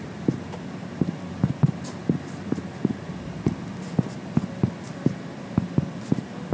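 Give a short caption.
Fingertips tapping on an iPad's glass touchscreen while typing on the on-screen keyboard.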